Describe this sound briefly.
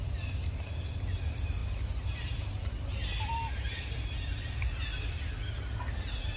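Outdoor ambience: a steady low wind rumble on the microphone under faint bird chirps.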